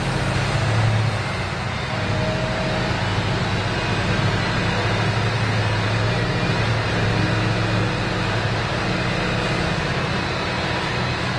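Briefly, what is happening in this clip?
Cat 6020B hydraulic mining shovel and Cat 777 haul truck running steadily under load: diesel engine drone with a wavering hydraulic whine as the shovel dumps and swings.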